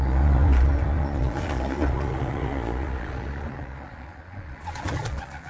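Racing pigeons cooing, over a steady low hum that fades out about halfway through; a single sharp knock near the end.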